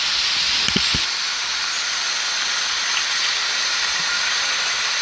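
Model electric train running along the layout's track with a steady rolling hiss, and two sharp clicks close together about half a second in.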